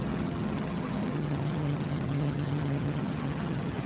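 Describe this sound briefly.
Front-engine dragster's engine running through open headers, a loud steady idle heard from just behind the engine.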